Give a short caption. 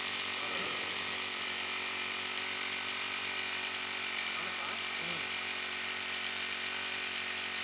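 Small four-stroke engine of a portable power sprayer running at a steady speed, driving the pump while water sprays from the lance.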